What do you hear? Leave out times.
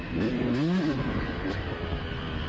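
Yamaha YZ two-stroke motocross bike ridden flat out from on board, its engine revving hard.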